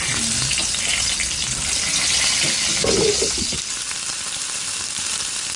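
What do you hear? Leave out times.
Food sizzling in a pan while a spatula stirs chunks of squash and shrimp, scraping and knocking against the pan a few times.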